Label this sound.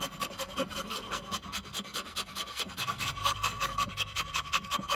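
wood rasp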